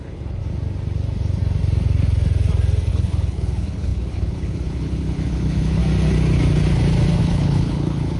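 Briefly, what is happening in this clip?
Motor vehicle engines passing one after another, a low steady hum that swells and fades.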